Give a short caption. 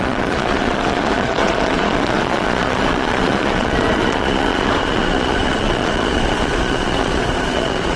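Steady heavy rain falling on the station platform and tracks, a dense even hiss.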